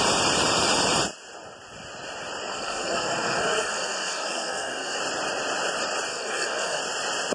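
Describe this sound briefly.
Estes E12-6 black-powder model rocket motor firing on a static test.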